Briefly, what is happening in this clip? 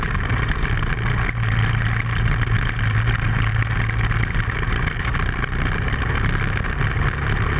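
Dual-sport motorcycle engine running while riding along a dirt road, its low note swelling and easing a little with the throttle, mixed with steady wind and road noise on the bike-mounted microphone.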